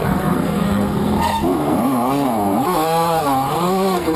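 TM MX 125 two-stroke motocross engine at racing revs. It runs fairly steady at first, then after a short knock its pitch swings up and down several times as the throttle is opened and closed.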